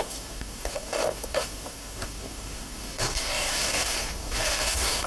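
Plastic snap-fit clips of an ASUS R103BA netbook's case clicking as the top cover is worked loose from the bottom shell. One sharp snap comes about three seconds in, followed by plastic rubbing.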